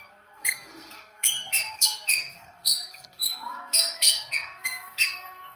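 A toddler's squeaky shoes chirping with each step: a quick run of sharp, high squeaks, about three a second, starting about half a second in.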